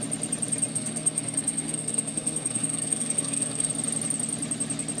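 Sewing machine running steadily, topstitching a straight seam along the edge of a fabric belt; it stops at the very end.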